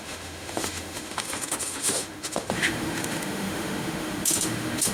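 Metal spoon scraping and clinking as ground deer meat is pushed off a plate into a steel bowl, then crisp clicks and crackles from hard taco shells being set down on a foil-lined baking tray, the two loudest about four and a half and five seconds in.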